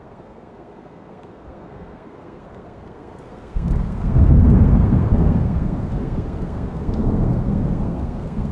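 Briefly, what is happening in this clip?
Thunderstorm: a faint hiss.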